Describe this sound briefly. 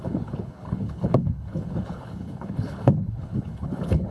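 Water sloshing and lapping against a plastic kayak hull as it moves through shallow water.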